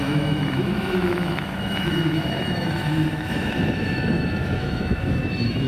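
Large-scale electric model helicopter (Vario Schweizer 300C, Kontronik electric drive, 2.2 m rotor) in flight: a steady high whine from the motor and gearing over the whoosh of the main rotor.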